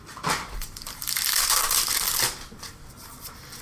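Wrapper of a 2020-21 Upper Deck SP Authentic hockey card pack being torn open and crinkled by hand. There is a short rustle about half a second in, then a longer, louder crinkling in the middle, then quieter handling.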